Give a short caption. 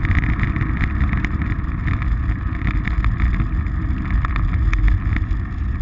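Polaris RZR side-by-side's engine running as it drives along.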